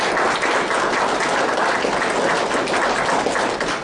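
Audience applauding: a roomful of people clapping, starting abruptly and holding steady before falling away at the end.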